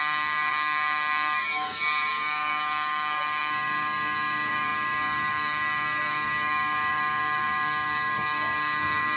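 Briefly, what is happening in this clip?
Electric hair clippers buzzing steadily while cutting close along the hairline and temple. The buzz wavers briefly a few times as the blade meets the hair.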